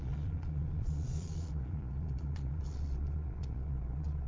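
Car driving, heard from inside the cabin: a steady low engine and road rumble, with a brief hiss about a second in.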